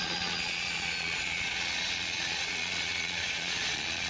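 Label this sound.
angle grinder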